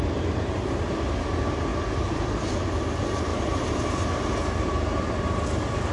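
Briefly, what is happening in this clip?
A freight train's cars rolling past: a steady rumble of steel wheels on the rails.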